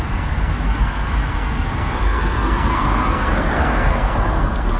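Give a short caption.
Road traffic ambience: a continuous low rumble.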